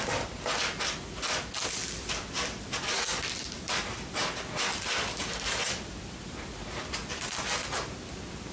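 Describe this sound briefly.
A cat digging and scratching at cat litter in a plastic litter box, in irregular bursts of scraping and rattling.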